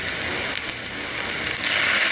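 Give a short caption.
Chicken pieces frying in a tiny stainless-steel saucepan over a small gas flame, sizzling steadily.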